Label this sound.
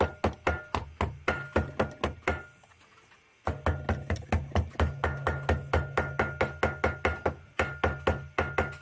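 hammer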